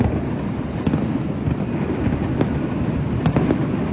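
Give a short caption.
Aerial fireworks bursting in quick succession: a continuous run of booms with many sharp cracks throughout.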